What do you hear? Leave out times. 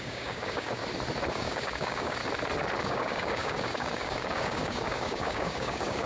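Speedboat running fast on open water.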